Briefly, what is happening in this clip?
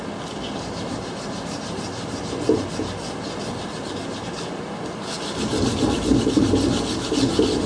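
Sandpaper rubbed by hand over a five-spoke metal trailer wheel, sanding off rust stains.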